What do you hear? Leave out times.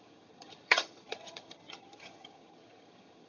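A tarot deck being shuffled by hand: rapid runs of crisp clicking and slapping of cards, in two long bursts with a few louder single snaps and short pauses between.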